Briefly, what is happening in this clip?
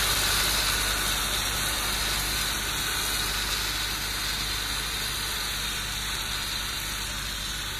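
Tractor engine running steadily while a 1.75 m rotary drum mower cuts alfalfa, a low engine hum under a high, even whir, growing steadily fainter as the tractor drives away.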